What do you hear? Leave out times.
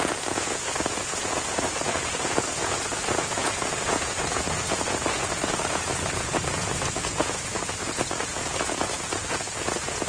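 Steady heavy tropical rain falling on forest leaves and a muddy track, a dense, even hiss flecked with countless separate drop hits.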